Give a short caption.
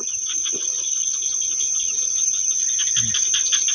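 Steady, high-pitched chorus of night insects.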